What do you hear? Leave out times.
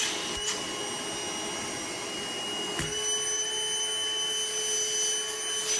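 Milwaukee M18 2-gallon cordless wet/dry vacuum running with a steady high whine, its note shifting briefly now and then.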